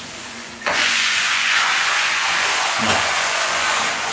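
A handheld shower spraying water over a wet dog's coat, rinsing the soap out. The water comes on suddenly about a second in and then hisses steadily.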